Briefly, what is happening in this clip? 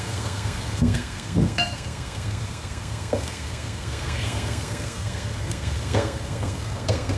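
Yogurt-marinated chicken being spooned into a pot of garlic, ginger and green-chilli paste, sizzling steadily in hot oil. Scattered knocks and thuds from the wooden spoon and pieces going in.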